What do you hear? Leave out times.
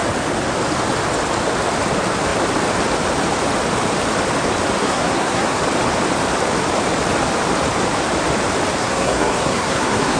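Small mountain creek rushing steadily over rocks and a little waterfall into a pool: a constant, even roar of water.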